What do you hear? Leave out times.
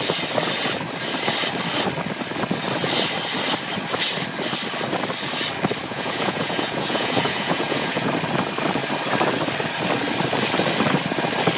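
Wood lathe running while a hand-held turning tool cuts the spinning aged grapefruit-wood blank: a continuous rough scraping of the cut over the motor's hum, swelling and easing as the tool is pressed and moved.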